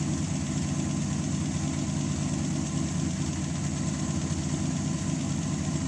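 320-cubic-inch Buick straight-eight race engine idling steadily, with an even, unchanging note.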